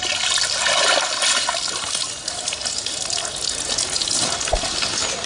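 Water splashing and streaming off a wet cast net as it is hauled up out of a stream, with a single sharp knock about four and a half seconds in.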